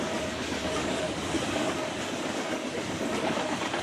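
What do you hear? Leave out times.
Covered hopper cars of a BNSF freight unit train rolling past at close range, steel wheels clicking and rumbling on the rails, with a steady tone running through much of the passage.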